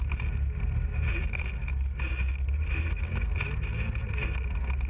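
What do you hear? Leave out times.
ATV engine running while the quad rides over a rough, muddy forest track, a steady low rumble.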